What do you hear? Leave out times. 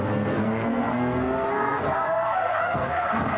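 BMW E36 drift car's engine revving hard and falling back again and again, with tyres squealing as it drifts.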